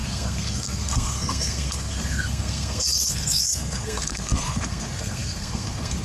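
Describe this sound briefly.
Newborn macaque infant giving short, faint, high-pitched squeaks.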